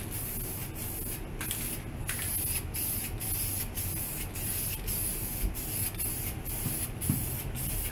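Spray paint hissing onto a plastic car bumper as the second coat of base coat is laid on. The high hiss is broken by short gaps about two or three times a second.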